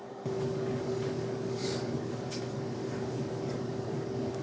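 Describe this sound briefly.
Bathroom sink tap running into the basin, with a steady hum.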